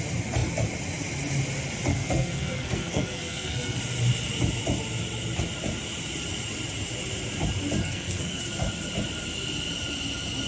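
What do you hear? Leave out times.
Greater Anglia electric multiple unit passing close alongside the platform.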